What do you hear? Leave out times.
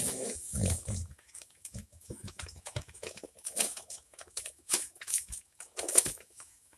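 Newspaper bedding crinkling and rustling in irregular bursts under crawling puppies' paws.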